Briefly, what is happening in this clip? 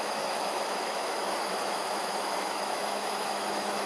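Steady outdoor ambience: an even hiss with a faint, steady high-pitched insect drone over it.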